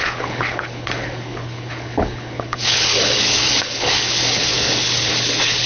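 Can of compressed air (air duster) spraying a steady hiss into an open desktop computer case to blow out built-up dust, starting about halfway through. Before it, a few light clicks and knocks of handling.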